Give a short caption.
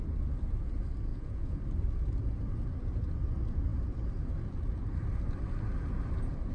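Steady low road noise of a car driving at speed, heard from inside the cabin.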